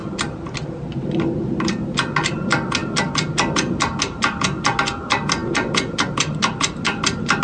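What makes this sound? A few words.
clicking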